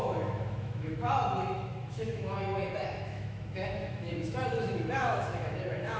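A voice talking over a steady low hum.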